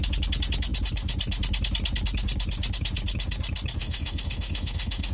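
Small model oscillating engines running on compressed air: a rapid, even chuffing of air pulses from the cylinders.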